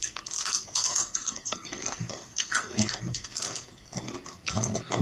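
Crunchy Doritos tortilla chips being chewed, with irregular sharp crunches.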